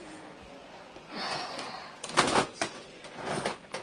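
Soft rustling, then a cluster of sharp clicks and knocks a little over two seconds in, with a few more clicks near the end.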